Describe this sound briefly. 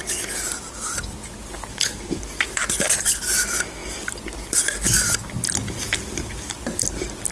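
Close-up eating sounds of yogurt spooned from small plastic cups with a metal spoon: wet mouth and lip noises, with many sharp clicks of the spoon scattered throughout.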